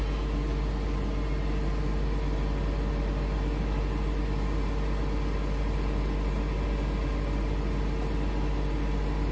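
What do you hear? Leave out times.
Diesel engine of a Hitachi Zaxis 210F hydraulic excavator running steadily alongside an idling dump truck, a constant low hum.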